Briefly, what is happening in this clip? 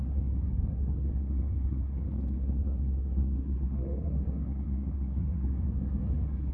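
Jet airliner's engines at takeoff thrust, heard from inside the cabin: a loud, steady low rumble and drone with a few faint clicks.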